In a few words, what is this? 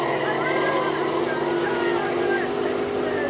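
car engine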